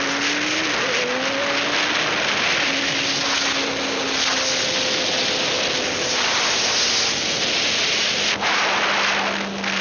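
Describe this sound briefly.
Onboard sound of a sport motorcycle's engine at track speed under loud wind rush on the microphone.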